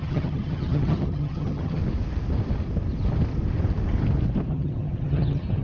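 Wind buffeting a GoPro's microphone while riding a bicycle, a steady low rumble that rises and falls unevenly.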